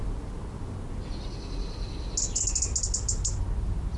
A walnut tree, Katesgrove, Reading, Reading, UK - The angry Robin
This is the alarm call of an angry robin in the area. He is very angry because our cat, Joey, caught his chicks earlier this spring. Joey has very little skill as a hunter but this Robin and its partner built their nest in a highly accessible place in the hedge, very low to the ground. It is not easy to be both a bird-lover and a cat-lover, and we have been reminded of this all summer long, because whenever the cat is in the garden, the Robin produces these urgent alarm-calls. On behalf of our cat we really apologise to the Robins.